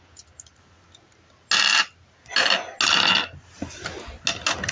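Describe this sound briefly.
Small glass gem stones clinking as they are dropped into the hollows of a wooden mancala board and knock against the stones already there. The clinks come in irregular runs.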